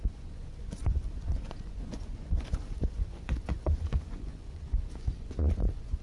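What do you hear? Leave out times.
Footsteps and handling on stony, gravelly ground: irregular low thumps with scattered small clicks and crunches.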